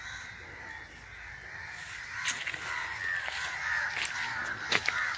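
Crows cawing, growing louder about two seconds in, with a few sharp clicks near the end.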